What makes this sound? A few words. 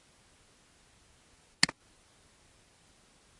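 computer mouse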